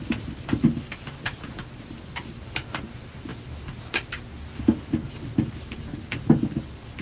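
Whiteboard on a stand being wiped clean by hand: scattered light knocks and rubbing against the board, about one a second at irregular intervals.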